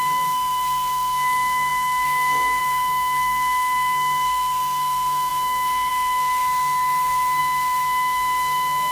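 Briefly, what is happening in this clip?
Steady test tone from an Amstrad CB901 FM CB radio's loudspeaker as it receives and demodulates a test signal during receiver alignment, the tone slightly lopsided rather than a pure sine wave.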